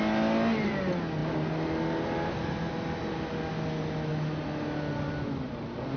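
1992 Ferrari 348's 3.4-litre flat-plane-crank V8 running under throttle while being driven. Its revs drop quickly about a second in, hold steady for several seconds, and fall away again near the end.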